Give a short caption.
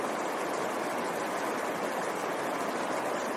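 Fast, shallow mountain stream rushing and splashing over boulders: a steady, unbroken rush of water.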